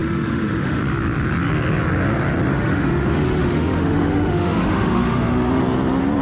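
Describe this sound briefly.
Dirt bike's engine running hard under the rider, heard from a helmet-mounted camera, its pitch rising and falling with the throttle and gear changes.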